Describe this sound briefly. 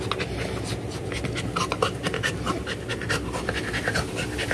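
Cocker spaniel panting.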